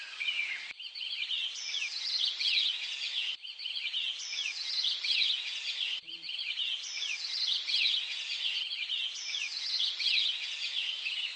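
Background birdsong of many small birds chirping and twittering in quick, high notes. The recording changes abruptly about every two and a half seconds, like a spliced or looped track.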